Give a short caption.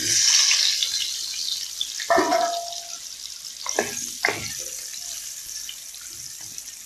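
Pumpkin cubes dropped into hot mustard oil in a kadai and sizzling.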